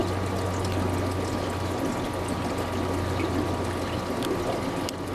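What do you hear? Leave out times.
Aquarium air line and filter running: a steady wash of bubbling water over a low electric hum from the pump.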